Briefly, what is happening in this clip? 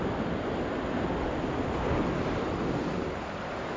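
Ocean surf breaking against a rocky shoreline, a continuous rush of whitewater that swells and eases, with wind blowing across the microphone.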